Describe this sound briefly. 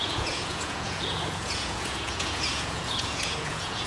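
Hoofbeats of a horse trotting on sand arena footing, a string of soft, light beats.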